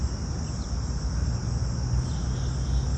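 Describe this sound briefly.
Steady chorus of crickets, a continuous high-pitched trill, over a low background rumble.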